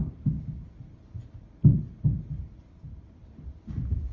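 A few soft low thumps on a carpeted floor as a puppy chases and pounces on a tossed toy ball. They come in two pairs about half a second apart, then a short cluster near the end.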